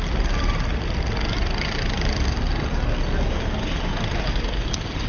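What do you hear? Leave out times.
Steady outdoor street ambience: an even low rumble and hiss with faint voices in it.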